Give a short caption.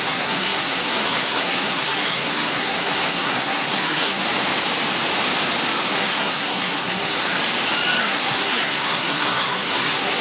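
Steady rain falling on the leaves of a mango tree, an even, unbroken hiss.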